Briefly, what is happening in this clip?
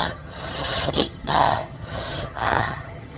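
Close-up mouth sounds of eating buff chowmein: a series of short slurps and chews of noodles, with audible breaths in between.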